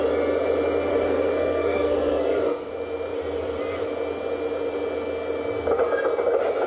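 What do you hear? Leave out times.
Electric hydraulic pump of a 1/14-scale Kabolite 970 RC excavator running steadily, with a hiss, as the boom and bucket are worked.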